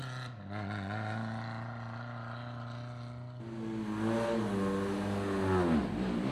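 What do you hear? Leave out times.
Rally car engines revving and accelerating, the pitch climbing and dropping again and again through gear changes.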